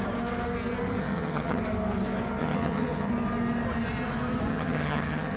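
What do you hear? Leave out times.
Engines of several BTCC touring cars running at high revs as the pack races past, a steady blend of engine notes whose pitches shift as the cars change gear.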